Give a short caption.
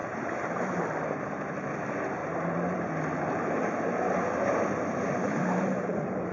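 Jet ski engine running at speed across open water, a steady drone that wavers up and down in pitch in the later part as the throttle changes. The rush of its spray runs under it.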